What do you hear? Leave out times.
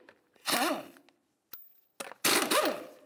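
A 1/2-inch impact gun spinning off 19 mm lug nuts in about five short runs of rapid hammering, each winding up and back down in pitch.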